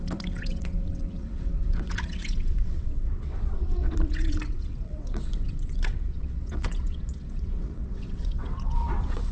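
Water dripping and splashing in a plastic wash basin as a hand scoops bathwater over a baby monkey's head, in irregular small drips and splashes.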